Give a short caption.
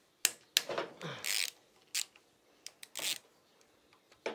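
Small metal hand tool and fasteners clinking and clicking as they are handled: a string of separate sharp metallic clicks.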